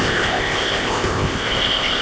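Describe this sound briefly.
Wind buffeting the microphone over choppy harbour water.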